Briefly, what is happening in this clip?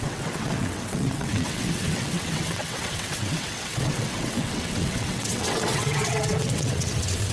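Film soundtrack of a heavy rainstorm.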